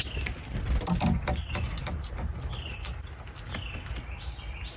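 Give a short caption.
Small songbirds at a bird feeder chirping.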